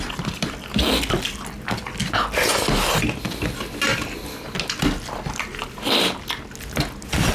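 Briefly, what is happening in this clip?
Close-miked eating: chewing and mouth noises of two people working through mouthfuls of rice porridge, with fingers scraping and tapping steel plates in scattered irregular clicks.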